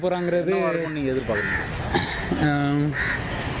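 Crows cawing behind a man's speech, a few caws about a second and a half apart.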